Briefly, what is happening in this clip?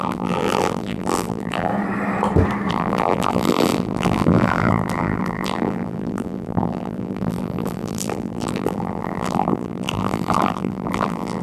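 Close-up chewing and mouth sounds of a man eating McDonald's poutine (fries with cheese curds and gravy): scattered short clicks and bites at a low level, over a faint steady low hum.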